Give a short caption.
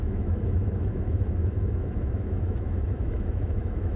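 A car driving steadily along a road: an even, low road-and-engine noise that holds constant with no changes in speed or gear.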